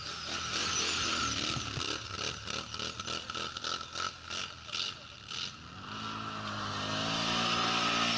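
Quad bike (ATV) engines. One is revved in short, uneven pulses as it pulls away. From about six seconds in, a second quad's engine rises in pitch and is held at high revs.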